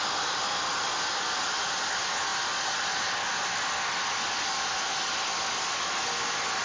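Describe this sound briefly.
Two cordless impact drivers, a Stanley Fatmax and a Craftsman, running together under heavy load as they bore large bits into a thick wooden beam. The sound is a loud, steady, unbroken rattle with no let-up.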